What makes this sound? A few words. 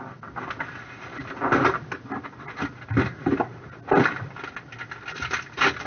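foil packaging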